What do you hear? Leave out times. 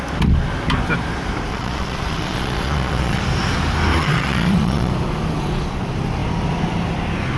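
Mercedes-Benz W123 wagon running, heard from inside the cabin.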